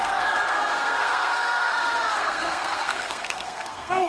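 Theatre audience applauding, with a few held pitched notes over the clapping that dip and stop about two and a half seconds in.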